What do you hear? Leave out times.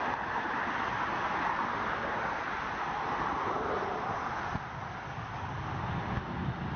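Steady distant roar of a Southwest Boeing 737's jet engines as the airliner lands and rolls out along the runway, mixed with road traffic noise.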